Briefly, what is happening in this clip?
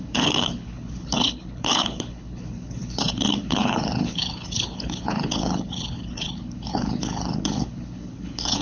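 Tabby kitten purring.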